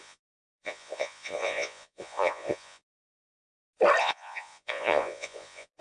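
Underwater gurgling and bubbling in irregular bursts, with dead-silent gaps between them.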